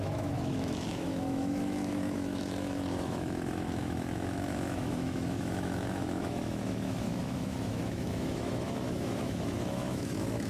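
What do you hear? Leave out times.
Several ATV engines running together, their notes overlapping and revving up and down.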